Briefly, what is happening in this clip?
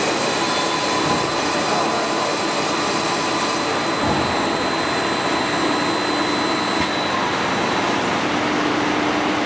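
LPG cylinder trimming and polishing machine running, a steady mechanical whir with a thin high whine as its head spins on the cylinder.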